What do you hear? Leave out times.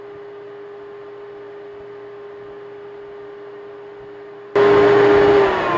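A vacuum cleaner's motor runs with a steady hum while it pulls suction on a cracked PVC water line to draw primer into the crack.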